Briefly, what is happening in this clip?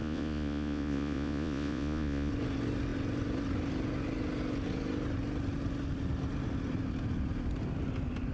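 Motorcycle engine running steadily under load as it climbs a dirt track.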